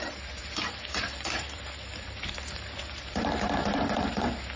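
Chopped onions, tomatoes and chillies sizzling in hot oil in a non-stick kadai as a spatula stirs them. There are a few sharp spatula knocks on the pan about a second in, then a louder burst of scraping and crackling from about three and a half to four and a half seconds.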